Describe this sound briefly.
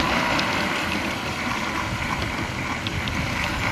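A 16mm-scale live steam garden-railway locomotive running along the track, heard from on board: a steady steam hiss and rumble with rapid, uneven clicking of wheels on the rails.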